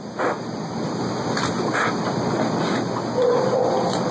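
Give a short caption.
A few sharp clicks over faint background.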